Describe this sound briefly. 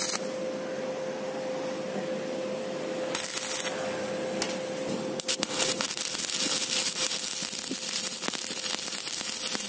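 Stick (arc) welding with a 2.6 mm electrode on steel tube and plate.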